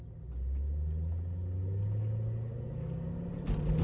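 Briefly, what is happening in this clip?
Corvette V8 engine pulling away from low speed, heard from inside the cabin.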